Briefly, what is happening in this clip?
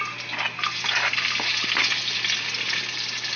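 Chopped onion and garlic hitting hot cooking oil in a steel wok.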